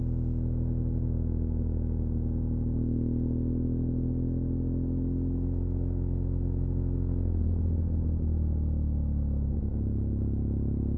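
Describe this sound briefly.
BMW R1200GS LC Adventure's boxer-twin engine running as the motorcycle rides downhill, its pitch drifting slowly.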